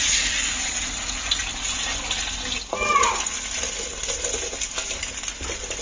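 Egg frying in hot oil in a steel wok, sizzling steadily while a metal spatula scrapes and stirs it into scrambled pieces. A short voice is heard about two and a half seconds in.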